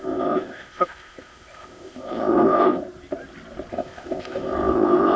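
Wooden oar of a river boat creaking against its mount with each rowing stroke: three drawn-out groans, about every two and a half seconds.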